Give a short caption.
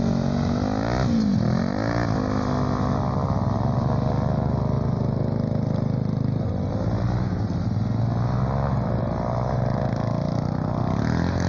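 Quad bike engines revving and running, rising and falling in pitch as the machines ride.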